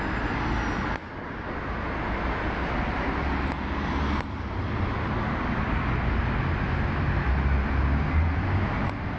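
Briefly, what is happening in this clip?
Road traffic on a city street: vehicles driving, a steady rumble and hiss with several sudden dips in level.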